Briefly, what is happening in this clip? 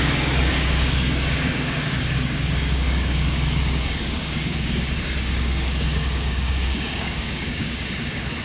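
Intercity train running past: a steady rumble and rattle of coaches on the rails.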